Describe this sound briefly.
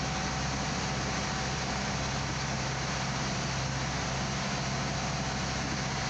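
Water taxi's engine running steadily under way.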